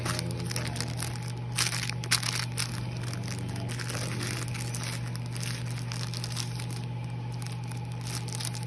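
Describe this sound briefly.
Tissue paper and a clear plastic wrapper rustling and crinkling in irregular bursts as they are handled and unwrapped, over a steady low hum.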